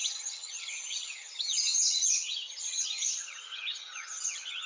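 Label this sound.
songbirds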